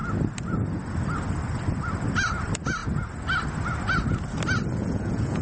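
Crickets chirping in an even rhythm, about three short chirps a second, over a steady low rumble.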